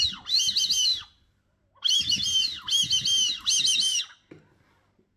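Homemade shotgun-shell brass duck whistle blown to imitate the call of whistling ducks (sirirí): high, warbling whistle calls, each ending in a falling glide, given twice, then three more after a short pause, with breath noise under them.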